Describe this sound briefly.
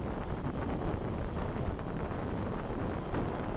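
Steady wind noise buffeting the microphone of a camera mounted on a moving motorcycle, mixed with the rumble of the ride.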